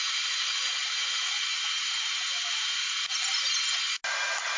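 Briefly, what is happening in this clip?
Steady scratchy hiss of a steel hand-plane part being lapped flat on sandpaper, with a few sharp clicks.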